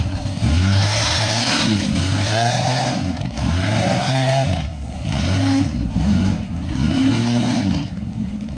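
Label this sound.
buggy engine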